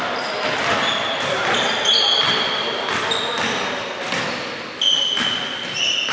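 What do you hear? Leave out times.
A basketball bouncing on a wooden gym floor in repeated knocks, with short high squeaks mixed in, all echoing in a large hall.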